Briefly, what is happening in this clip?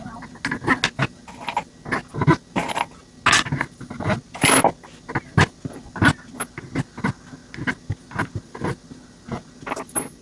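Small wooden spacer blocks clacking onto the threaded steel rods of a bowl glue-up press, and steel washers and wing nuts clinking as they are dropped on and threaded down: many small, irregular clicks and taps.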